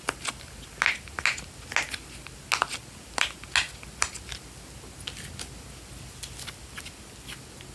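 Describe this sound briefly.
Bubbles of a silicone pop-it fidget toy being pressed in one at a time.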